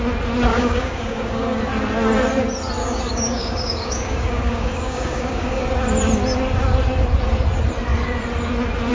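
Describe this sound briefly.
Honeybees buzzing around a sugar-water feeder jar: a steady low wingbeat hum that swells briefly now and then as bees fly close.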